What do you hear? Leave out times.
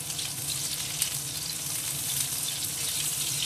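Chopped onion sizzling steadily in hot oil in a kadai, stirred with a metal spatula that clicks against the pan a few times.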